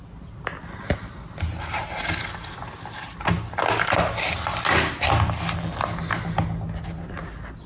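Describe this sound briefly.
Paper catalogue pages rustling and crinkling as they are handled and turned.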